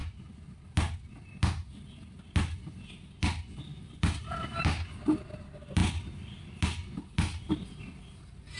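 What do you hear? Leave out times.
Rubber basketball being dribbled on a ceramic tile floor.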